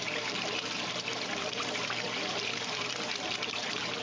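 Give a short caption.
Water gushing steadily into the tub of a 1968 Kenmore 900 Series top-load washer as it fills, splashing onto the wet clothes.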